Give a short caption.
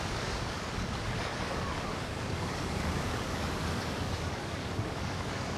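Motorboat cruising past: the rush and splash of water from its bow wave over a steady, low engine hum.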